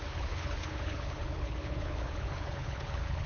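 Wind rumbling on the microphone over the wash of lake water on a pebble shore, with a faint steady hum running underneath.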